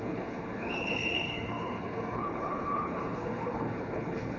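Electric commuter train (KRL Commuter Line) approaching the platform, a steady rumble with a brief high-pitched squeal or tone about a second in.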